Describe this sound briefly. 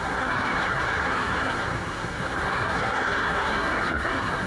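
Small sea waves washing in over sand and breaking against rocks.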